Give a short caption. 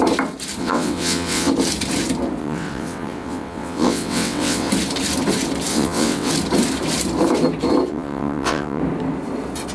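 Stone roller on a Kerala grinding stone (ammikkallu) crushing green chillies and garlic and grinding a coconut-spice paste. Rough stone-on-stone grating in repeated back-and-forth strokes.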